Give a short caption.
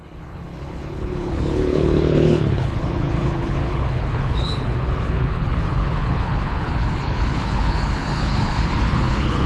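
Road traffic.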